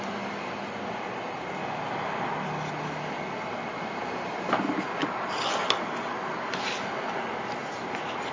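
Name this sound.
cordless drill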